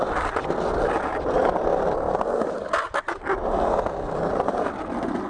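Skateboard wheels rolling over rough concrete, a steady grinding rumble. About halfway through the rumble briefly drops out, with a few sharp clacks.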